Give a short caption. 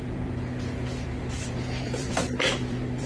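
Steady low electrical hum with scattered light clicks and handling knocks.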